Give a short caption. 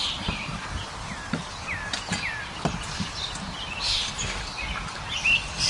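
Woodland birds chirping and calling over a steady outdoor background, with a few sharp knocks and crackles as a folding shovel pokes and shifts burning logs in a campfire.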